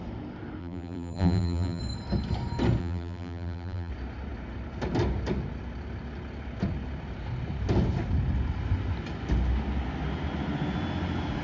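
Mack LEU garbage truck's diesel engine running as the truck works down the street, with several loud clanks and bangs from the truck, the first a little over half a second in. The engine's rumble grows heavier from about nine and a half seconds in as the truck pulls closer.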